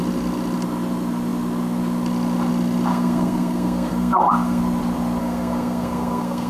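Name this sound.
hum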